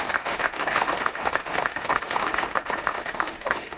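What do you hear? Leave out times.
A small crowd applauding.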